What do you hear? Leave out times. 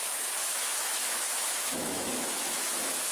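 Heavy rain pouring down steadily.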